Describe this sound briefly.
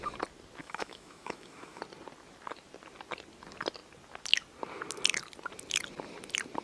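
Cat grooming itself right by the microphone.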